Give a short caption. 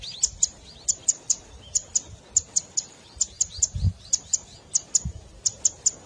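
Golden-headed cisticola (cici padi merah) singing: quick series of sharp, high 'tik' notes in irregular bursts.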